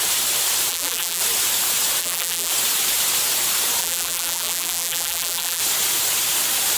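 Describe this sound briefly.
Artificial waterfall: thin streams of water falling down a rock face and splashing onto the rocks below, a steady, even rush.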